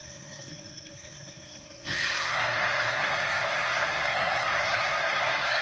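Glassblowing bench torch flame hissing steadily; about two seconds in it turns suddenly much louder as the flame becomes a long, sharp jet, easing off slightly near the end.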